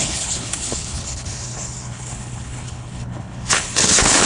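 Fuse of a Lesli Black Bulls firework hissing as it burns after being lit. About three and a half seconds later there is a sharp crack, then a loud burst of hissing and crackling with a few knocks as the firework goes off.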